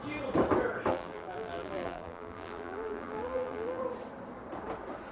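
A few sharp knocks close together about half a second in, with children's voices faint in the background.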